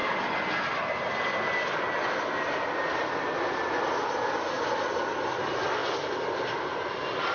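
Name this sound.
jet airliner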